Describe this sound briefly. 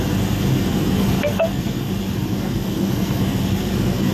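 Paddy cleaner machinery running: a steady mechanical drone with a low hum.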